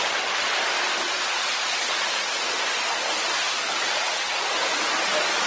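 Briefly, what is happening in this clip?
Steady rushing of water flowing down a water-park speed slide's flume.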